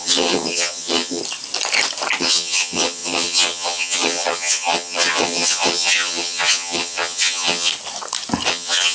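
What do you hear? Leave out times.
Two people chewing and biting into fried whole chicken and raw cucumber slices close to the microphone: a dense, unbroken run of crisp crunches and wet chewing.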